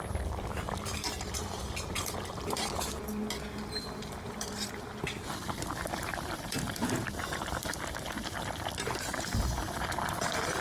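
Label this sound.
boiling curry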